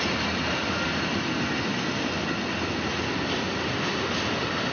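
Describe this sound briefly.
A long freight train of covered wagons rolling steadily past at close range, its wheels clattering over the rail joints.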